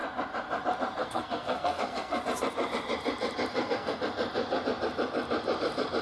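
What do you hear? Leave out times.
Flying Scotsman, an LNER A3 three-cylinder steam locomotive, working steam as it approaches, its exhaust chuffing in a rapid, even beat that grows steadily louder.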